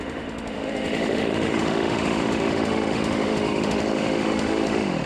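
Stihl MS660 two-stroke chainsaw running steadily, growing louder about a second in, then switched off near the end, its pitch dropping as the engine stops.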